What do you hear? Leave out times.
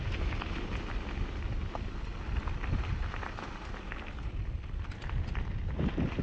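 Mountain bike's knobby tyres rolling fast over loose gravel: a steady crunching rumble scattered with small clicks of stones, mixed with wind buffeting the action camera's microphone.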